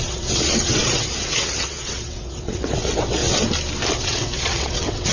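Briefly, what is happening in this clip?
Clear plastic trash bags rustling and crinkling as they are handled and pulled apart, in irregular crackly bursts.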